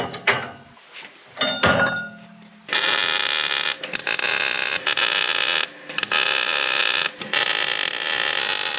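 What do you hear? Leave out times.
Knocks and clatter of metal tubing being handled.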